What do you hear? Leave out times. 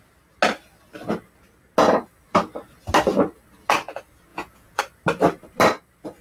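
Hockey stick blade striking a small hockey ball as it is passed off a wall and caught on the stick again.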